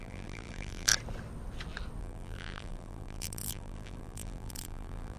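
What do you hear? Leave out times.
Daiwa BG spinning reel being cranked.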